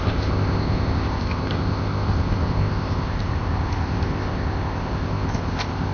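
Steady low rumble of outdoor street noise, with vehicle engines idling close by.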